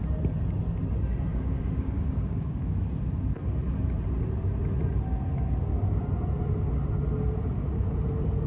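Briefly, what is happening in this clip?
Metro train running along elevated track, heard from inside the front car.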